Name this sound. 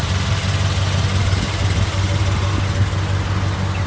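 truck engine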